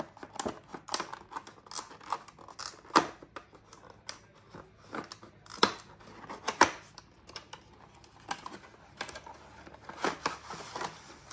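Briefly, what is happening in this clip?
Cardboard product box being handled and opened by hand: irregular scrapes, taps and clicks of card sliding and rubbing.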